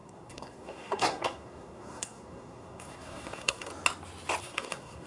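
Scattered clicks and light clatter from a scroll saw's blade tension lever and upper arm as the blade is released, mixed with the rustle and scrape of a paper-faced packet of brittle veneers being slid across the saw table.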